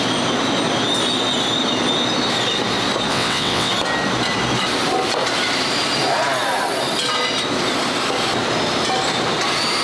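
Steady machinery noise in a frying-pan factory: motors and conveyors running continuously, a dense noise with a thin high whine over it.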